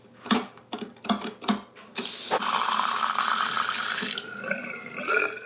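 Bathroom sink faucet running hard into the basin for about two seconds and draining straight down the open pop-up drain, which the plumber shows working after his repair. A few sharp clicks come before the water. After it shuts off, quieter draining follows with a thin high ringing tone.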